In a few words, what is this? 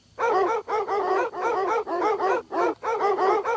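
dog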